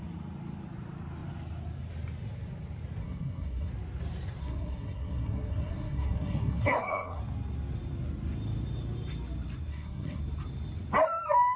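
Young beagle barking at a cow beyond the gate: one bark about six and a half seconds in, then two quick barks near the end. A steady low rumble runs underneath and cuts off with the last barks.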